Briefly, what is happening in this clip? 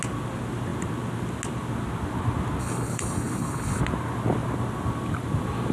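A handheld lighter being struck again and again to light a cigar in the wind.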